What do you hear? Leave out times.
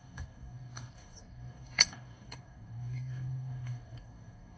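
Hand-held metal citrus press squeezing lime juice over raw chicken: faint dripping and small clicks.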